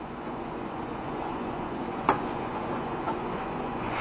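Steady room noise with one sharp click a little over two seconds in and a faint tick about a second later.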